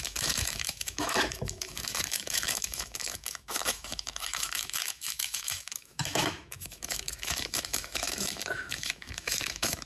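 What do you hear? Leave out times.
Foil wrapper of a trading-card pack crinkling and rustling as it is cut open with scissors and the cards are pulled out.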